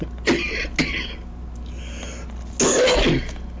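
A person coughing and clearing the throat: short coughs about half a second and a second in, then a longer, louder cough bout about three seconds in, a smoker's cough while smoking a blunt.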